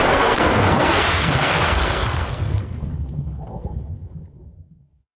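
Steady rush of sea and wind on a moving boat at sea, with one sharp click about half a second in. It fades out over a couple of seconds to silence.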